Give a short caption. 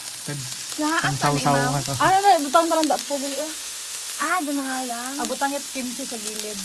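Slices of pork belly sizzling on a tabletop grill pan.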